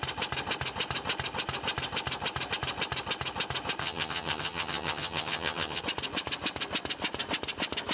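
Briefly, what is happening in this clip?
Moffat Virtue V3 2¼ HP single-cylinder stationary engine running steadily, a rapid, even stream of exhaust beats with no let-up.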